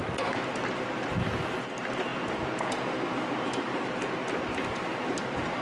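Screwdriver turning out the screw that holds a microwave oven's high-voltage capacitor in place. There is a sharp click about half a second in and a low thump a second later, then light, irregular ticks of metal on metal.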